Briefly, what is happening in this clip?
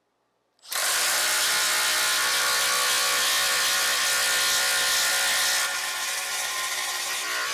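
Makita XDT14 brushless impact driver hammering steadily as it drives a fastener.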